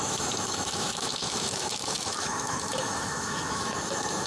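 Fennel seeds dropped into hot coconut oil in a large aluminium uruli, sizzling faintly with scattered small crackles from about a second in.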